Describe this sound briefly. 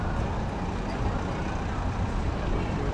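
Steady outdoor city street ambience, mostly a low rumble of traffic.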